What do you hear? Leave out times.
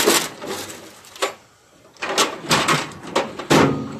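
Rummaging through a workshop for a cutting tool: a series of separate knocks and clunks.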